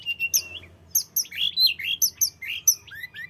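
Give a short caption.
Hill blue flycatcher singing a rapid, varied run of high chirps, trills and whistled notes, in phrases broken by short pauses.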